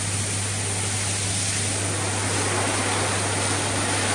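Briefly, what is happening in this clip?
High-pressure water spray hissing and splashing against a van's body panels during a rinse, with a steady low hum underneath.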